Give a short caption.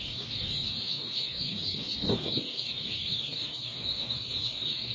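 Dense, steady chorus of high-pitched peeping from hundreds of ducklings.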